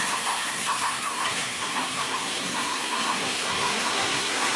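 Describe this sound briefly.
N-gauge model trains rolling on the layout's track.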